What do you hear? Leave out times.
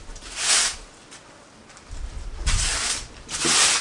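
Straw broom sweeping a concrete floor.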